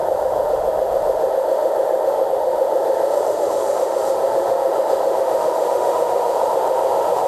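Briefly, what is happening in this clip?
Steel radio-controlled scale model of a Hanomag 66C wheel loader running as it drives and works in sand, a steady mechanical drone with rattle. Its pitch dips and climbs back a few times.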